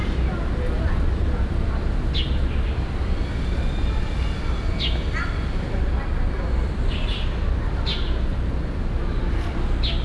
大庄國小, Xiangshan Dist., Hsinchu City - Next to the Primary School
Next to Primary School, The sound of birds, Binaural recordings, Sony PCM D100+ Soundman OKM II